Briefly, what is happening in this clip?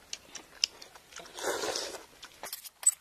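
Eating at the table.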